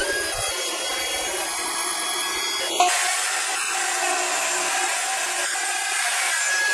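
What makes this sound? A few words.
table saw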